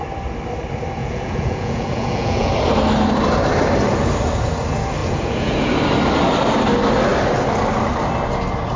Bernau, Bernau bei Berlin, Germany - Bernau Hauptbahnhof: 6.00pm bells and station announcements
6.00pm bells and station atmosphere while waiting for a train. Cold January.